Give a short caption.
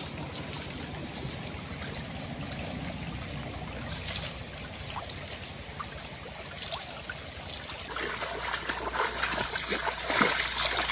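Shallow forest stream trickling and flowing steadily.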